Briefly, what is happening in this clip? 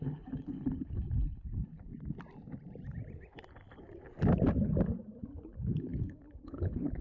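Pond water gurgling and sloshing around a camera held at the waterline as it dips under and back up, with goslings paddling beside it.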